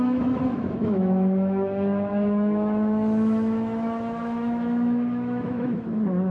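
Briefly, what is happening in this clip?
A Honda Civic EP3 Type R's modified four-cylinder VTEC engine, with a 4-1 header and 70 mm exhaust, accelerates hard up through the gears.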